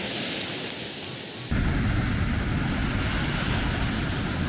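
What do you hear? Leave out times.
Ocean surf on a sandy beach, a steady hiss of breaking waves.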